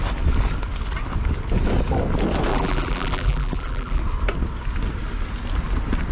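Wind buffeting the camera microphone while a mountain bike descends a trail at speed, with tyre roar on dirt and scattered knocks and rattles from the bike. The sound drops out for an instant near the end.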